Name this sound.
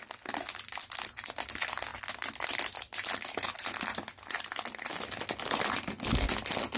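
plastic packaging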